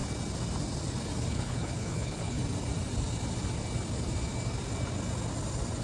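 Steady outdoor background noise at night: an even hiss with a low hum under it and a faint thin whine through the middle, with no distinct events.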